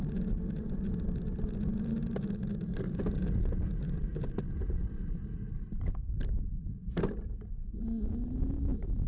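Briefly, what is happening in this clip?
Riding noise from a moving bike: a steady motor drone over road rumble.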